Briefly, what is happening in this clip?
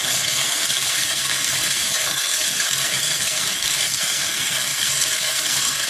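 MIG welding arc crackling and hissing steadily as a bead is laid on steel box tubing.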